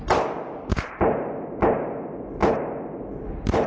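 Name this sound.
gunshot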